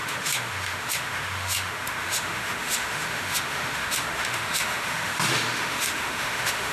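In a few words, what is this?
utility knife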